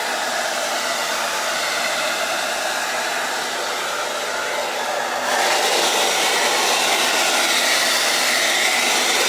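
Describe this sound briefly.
Handheld hair dryer blowing steadily to dry chalk paste on a stencil.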